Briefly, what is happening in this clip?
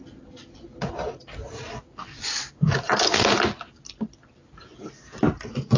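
Handling noise at a tabletop: scattered rustles, taps and knocks of objects being moved by hand.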